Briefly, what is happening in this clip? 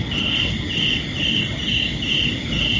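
Crickets chirping.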